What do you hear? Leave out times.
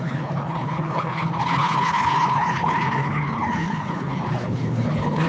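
A pack of 1600cc production rod race cars racing, their engines revving up and down as they lap.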